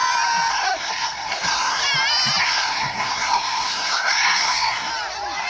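A large crowd of women shouting, shrieking and cheering together, many high voices overlapping without a break.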